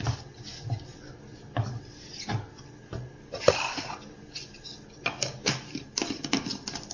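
Plastic shaker-cup lids being screwed on and handled on a stone countertop: scattered rubbing scrapes and small clicks, with one sharper knock a little after halfway.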